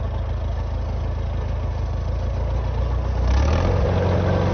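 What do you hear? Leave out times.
1950 Farmall M tractor's four-cylinder engine running steadily as the tractor is driven.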